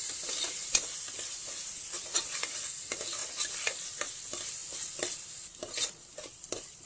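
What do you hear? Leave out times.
Chopped onions, green chillies, ginger-garlic paste and masala sizzling in hot oil in a pressure cooker, fried until the raw smell of the paste is gone, with a spoon clicking and scraping against the pot as it is stirred.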